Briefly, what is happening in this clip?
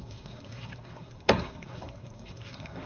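Wooden spoon stirring thick goulash (noodles in a meat and tomato sauce) in an enamel pot, a soft wet squishing.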